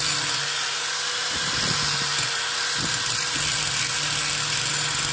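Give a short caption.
Electric angle grinder running steadily at full speed, its disc grinding into the metal of a spoked motorcycle wheel near the hub and throwing sparks.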